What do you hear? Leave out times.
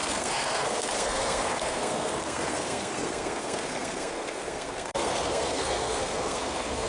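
Sea waves washing against a rocky shoreline.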